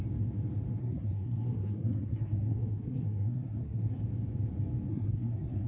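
Jet airliner cabin noise in the climb after takeoff: a steady, loud roar of engines and airflow, heaviest in the low range, with a faint steady hum above it.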